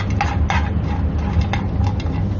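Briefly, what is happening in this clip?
Spatula stirring chopped cashew nuts in a nonstick frying pan, clinking and scraping against the pan.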